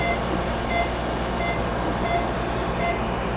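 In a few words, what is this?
patient monitor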